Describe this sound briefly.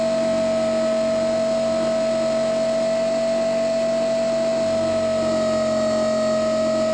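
Blade 450 X electric radio-controlled helicopter in flight, heard from a camera mounted on its own frame: the brushless motor and rotor head give a loud, steady whine.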